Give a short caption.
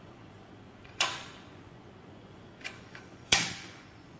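Portable butane gas stove's piezo igniter snapping as the burner is lit.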